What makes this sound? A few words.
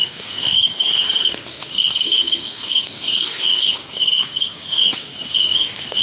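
insect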